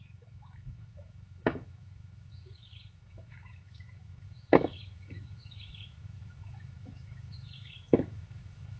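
Three sharp knocks about three seconds apart over a steady low hum, with short, high chirps of small birds between them.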